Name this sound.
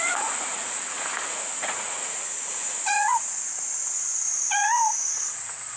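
cicadas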